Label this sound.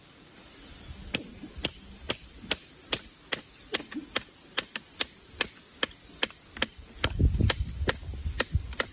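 wood chopping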